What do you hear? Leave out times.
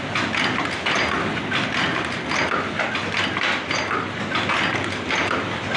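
Automatic paper cup making machine running at speed: a loud, continuous, fast mechanical clatter of many rapid clicks and knocks from its moving linkages and rotating cup-forming turret.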